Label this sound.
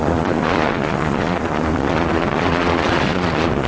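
car engine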